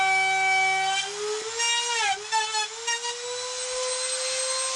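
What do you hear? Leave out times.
Trim router with a half-inch bit routing a hinge mortise in a door edge, guided by a template collar.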